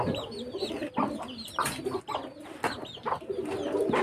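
Domestic fowl close by: chickens clucking and many quick, high chirps repeating, with a few sharp clicks in between.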